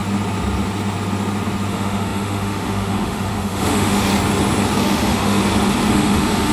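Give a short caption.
Small handheld butane torch burning with a steady hiss as it heats scrap silver in a crucible, over the steady hum of a small fume extractor fan.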